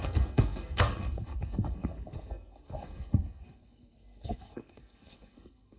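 Soft thumps, knocks and rustling of a caracal jumping and scrambling on a sofa. The sound is busiest in the first three seconds and thins to scattered light knocks after that.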